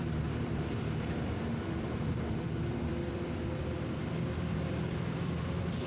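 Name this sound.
vehicle engine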